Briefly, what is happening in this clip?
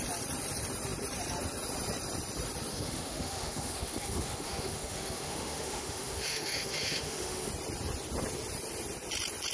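Wind buffeting a phone microphone on an airport apron, making a constant fluctuating rumble, with indistinct voices of people talking.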